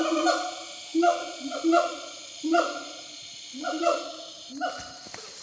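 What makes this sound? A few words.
gibbon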